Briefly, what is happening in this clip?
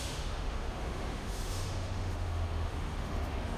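Handling noise and rumble on a handheld camera's microphone while walking through a busy airport terminal.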